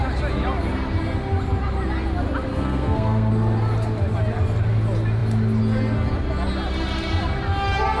Nanjin Road, Shanghai - Sitting in a noisy district
Sitting in a noisy district, Extremely busy department store area, Quarrel between two cleaning staff, Binaural recording, Zoom H6+ Soundman OKM II